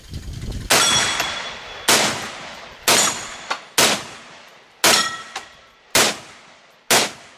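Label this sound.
rifle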